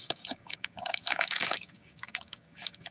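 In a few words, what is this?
booster pack wrapper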